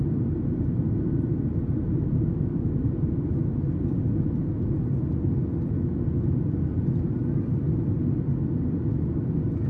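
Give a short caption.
Steady low cabin rumble inside a Boeing 737 MAX 8 in flight: the drone of its two CFM LEAP-1B engines and air rushing past the fuselage.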